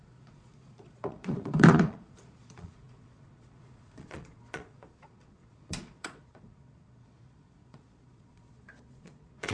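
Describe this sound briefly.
A door being handled.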